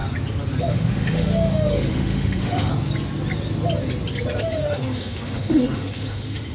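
A small flock of caged Asian glossy starlings calling. Many short, high, down-slurred chirps and whistles are mixed with a lower falling note that repeats about once a second, over a low steady hum.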